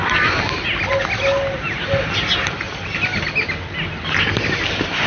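Birds calling in the background: a few short, even-pitched calls about a second in and again around two seconds, then quick high chirps, with scattered small clicks.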